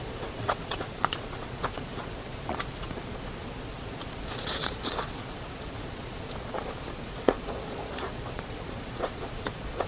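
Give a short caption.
A person biting into and chewing a sausage roll in bread coated with Bburinkle cheese seasoning: quiet close-up mouth sounds of scattered short clicks.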